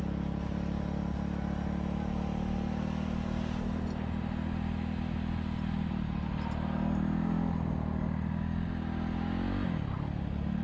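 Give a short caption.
Motorcycle engine running close by, revving up and easing off several times with rising and falling pitch.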